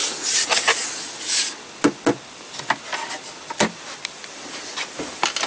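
Hard plastic suitcase-style solar power box being closed by hand: a soft rustle of handling as the panel lid comes down, then sharp plastic clicks as its latches snap shut, two close together about two seconds in and a louder one near four seconds.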